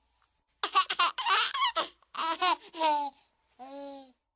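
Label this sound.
baby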